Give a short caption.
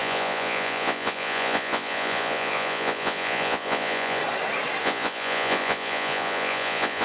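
JNR Class C57 steam locomotive working under steam.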